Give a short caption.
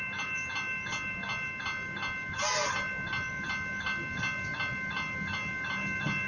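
Railway level crossing warning bells ringing in a rapid, steady, repeated pattern while the boom gates are down.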